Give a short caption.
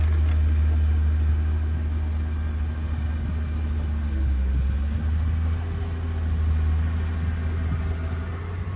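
Diesel engine of a small bulldozer running under load.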